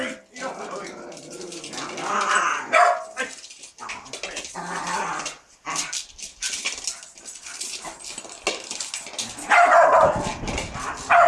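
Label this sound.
dog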